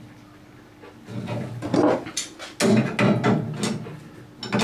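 Adjustable spanner and water-pump grips clinking and knocking against a brass compression fitting on copper pipe as the fitting is tightened: a quiet first second, then a run of sharp metallic clicks and knocks.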